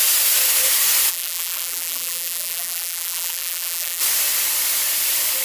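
Electric arc welding on steel tube: a steady hiss and crackle of the arc, with a brief dip about one and a half seconds in and easing off near the end.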